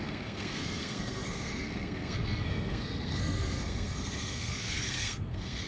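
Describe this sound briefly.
Small RC rock crawler's motor and gearbox whining as it creeps over rock.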